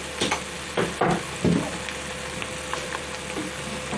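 Onions and eggs sizzling gently in butter and oil in a frying pan on low heat, with a few sharp clicks and taps over the hiss, the loudest about a second in.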